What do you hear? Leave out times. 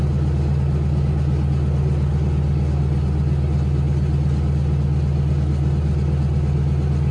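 Harvard trainer's Pratt & Whitney R-1340 Wasp radial engine running steadily close by, a loud, deep, unchanging engine note.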